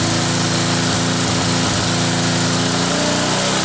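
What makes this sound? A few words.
mower engine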